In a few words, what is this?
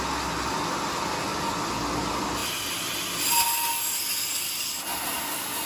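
band saw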